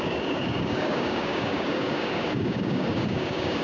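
Northern Class 150 Sprinter diesel multiple unit pulling away from the platform. Its underfloor diesel engines and wheels on the track make a steady rumble.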